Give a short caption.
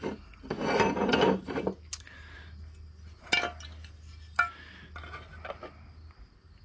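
Chainsaw crankcase and kit parts being handled on a countertop.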